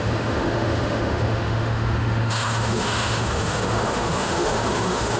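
Garden hose spraying water onto a car's body to rinse it off, a steady spray that starts suddenly about two and a half seconds in.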